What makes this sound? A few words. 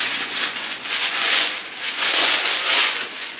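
parchment paper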